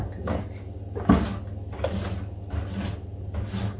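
Wire whisk stirring teff batter in a stainless steel bowl, knocking and clinking against the bowl's side several times, loudest about a second in, over a steady low hum.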